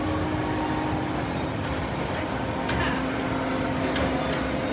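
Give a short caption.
Steady mechanical hum with a constant low drone from the Slingshot ride's machinery as the capsule is lowered back to the ground.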